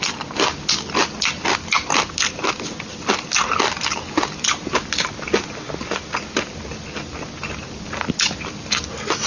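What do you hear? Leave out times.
Close-miked crunching and chewing of crispy fried pork.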